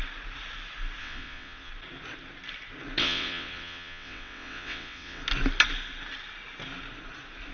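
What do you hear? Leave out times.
Ice hockey skates scraping the ice.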